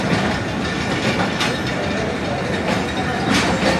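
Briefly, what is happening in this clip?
Pakistan Railways passenger coaches rolling past at a steady speed: a continuous rumble with wheels clattering irregularly over rail joints.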